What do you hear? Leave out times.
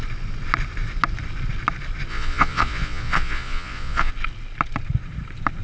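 Mountain bike rolling down a dirt singletrack: a steady rumble of the tyres on the trail.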